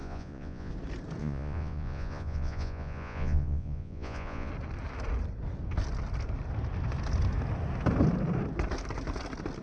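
YT Tues downhill mountain bike ridden fast down a rough trail: wind buffeting the action-camera microphone and the tyres rumbling over dirt and rocks, with the bike clattering over bumps and a rougher stretch about seven and a half seconds in.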